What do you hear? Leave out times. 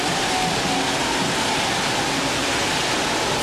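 Steady, even rushing noise of air-conditioning in a chilled indoor hall.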